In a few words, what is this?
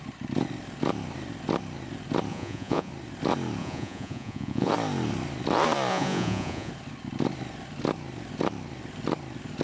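motorcycle engine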